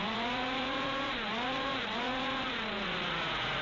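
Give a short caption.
HPI Baja 5B 1/5-scale RC buggy's two-stroke petrol engine, heard close from a camera mounted on the car, revving up and down over and over with the throttle as it races.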